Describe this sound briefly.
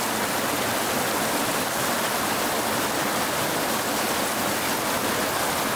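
Mountain stream rushing steadily over rocks and small cascades.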